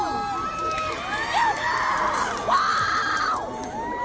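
A concert audience screaming and cheering: many high voices held in long, overlapping screams, some rising and falling in pitch.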